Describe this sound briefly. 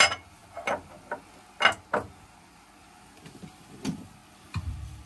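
Irregular sharp metallic clicks and taps as parts and fittings of a Kelvin K2 marine diesel engine are handled while it is prepared for starting; the engine is not running.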